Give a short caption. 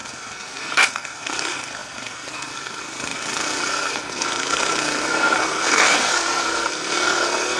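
Off-road motorcycle engine heard from on the moving bike, the throttle opened and closed so the engine rises and falls in several surges.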